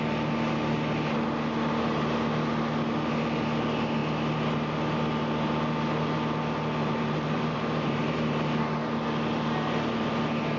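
Light aircraft's engine and propeller heard from inside the cabin in cruising flight: a steady, even drone with a fainter higher whine over it.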